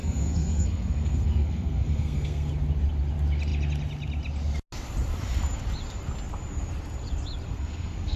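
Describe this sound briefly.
Small birds chirping in quick runs of short, high calls, over a steady low rumble.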